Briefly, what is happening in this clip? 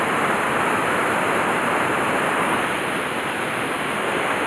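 Stream water running steadily over the riffles of a trout stream.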